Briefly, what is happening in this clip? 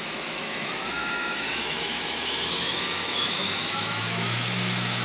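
Doosan Mynx 5400 vertical machining center's 8,000 rpm spindle spinning up.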